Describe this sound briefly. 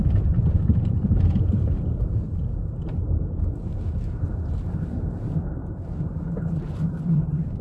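A van's engine and tyres running at driving speed, heard from inside the cabin as a steady low rumble.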